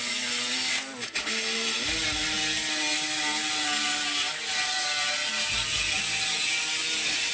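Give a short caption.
Handheld pneumatic reciprocating air saw cutting through the sheet-steel top dash rail of a classic Mini.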